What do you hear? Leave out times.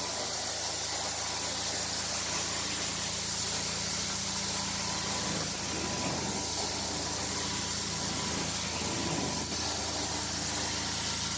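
Carpet-cleaning extraction wand drawn across carpet: a steady hiss of suction and air through the wand over a constant machine hum.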